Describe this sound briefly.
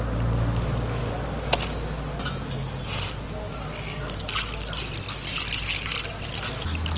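Water pouring and trickling as fresh herbs are rinsed in a plastic bowl and the water is drained off onto the ground, with light clicks from handling the greens and bowl. The pouring comes in two main spells.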